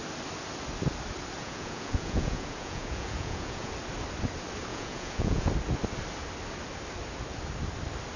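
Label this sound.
river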